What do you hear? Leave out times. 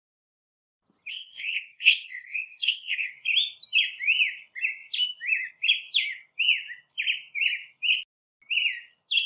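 Black-headed grosbeak singing.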